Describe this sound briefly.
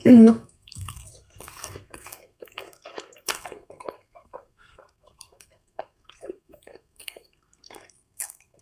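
Close-up mouth sounds of a person chewing chicken-filled crepes (blini): sparse small wet clicks and smacks.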